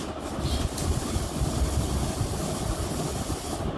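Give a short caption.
LEGO Mindstorms EV3 Rubik's-cube-solving robot running: a steady whirr of its motors and mechanism turning the cube.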